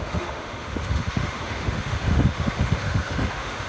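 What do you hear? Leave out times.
Land Rover Discovery 3 driving slowly along a rough dirt bush track: an uneven low rumble of engine and tyres with many irregular thumps, picked up by a camera mounted on the outside of the vehicle.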